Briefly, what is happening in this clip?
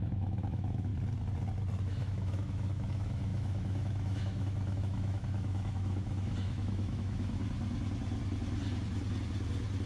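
Motor vehicle engine running at a steady speed, an unbroken low drone.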